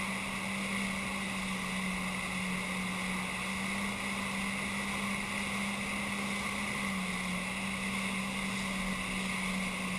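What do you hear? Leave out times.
Jet ski engine and jet drive running steadily at speed while towing a surfer, with its wake churning behind. A continuous hum whose pitch steps up or down slightly a few times as the throttle shifts.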